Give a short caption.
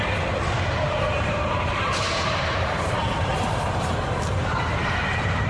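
Steady low rumble of a large, echoing indoor sports hall, with faint distant voices through it.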